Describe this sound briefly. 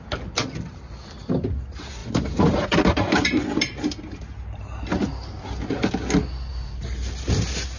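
Knocks, clicks and rattles of a work van's cargo area being opened and gear handled.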